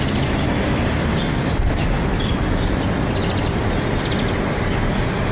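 Outdoor street ambience: a steady low rumble with a few short, high bird chirps and trills scattered through it. A brief low bump comes about one and a half seconds in.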